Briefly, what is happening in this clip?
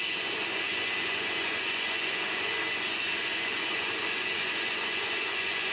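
Home-made band saw driven by a 4 kW spindle motor, running steadily with a constant whine over a noisy hum while it cuts a block of polystyrene.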